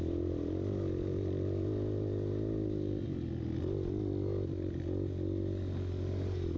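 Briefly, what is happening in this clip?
Enduro motorcycle's engine running steadily at riding speed, heard from on the bike.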